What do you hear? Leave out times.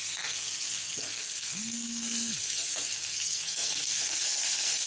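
Chopped onion, garlic and ginger frying in hot oil in a kadai.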